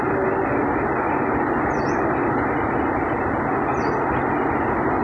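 Steady background hiss, with a faint high chirp about every two seconds.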